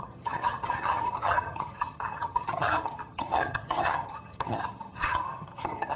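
Steel spoon stirring a wet spice paste in a small steel bowl, with quick, repeated clinks and scrapes of metal on metal.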